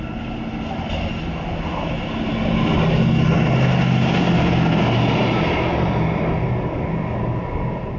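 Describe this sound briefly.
VolkerRail on-track engineering machine DR77801 passing on the running line.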